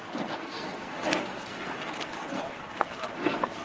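Rowing shell under way, with water rushing past the hull and louder swells of oar splash and oarlock noise about every two seconds as the crew takes strokes, under wind on the microphone.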